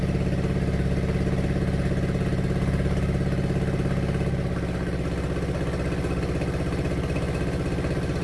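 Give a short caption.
Engine of a wooden kelotok ferry boat running steadily during a river crossing.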